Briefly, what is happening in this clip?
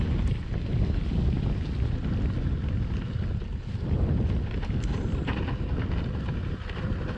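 Wind buffeting the microphone in a steady low rumble.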